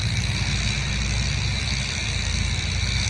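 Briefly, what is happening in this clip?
Steady low outdoor rumble with a faint hiss above it and no distinct events.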